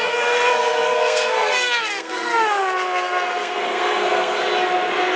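Racing sidecar outfit at full throttle on the straight, its engine held at high revs, then passing by with the pitch falling about one and a half to two and a half seconds in.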